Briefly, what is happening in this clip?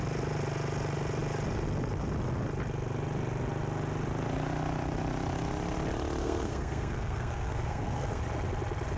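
Modified Predator 212 single-cylinder four-stroke engine on a Mega Moto 212 mini bike, ridden under way. It runs loudly and steadily, its pitch climbing and dropping back several times as the throttle is opened and eased off.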